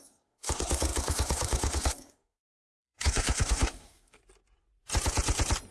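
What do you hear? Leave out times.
Machine gun firing in about a dozen short bursts of rapid shots, with brief pauses between them.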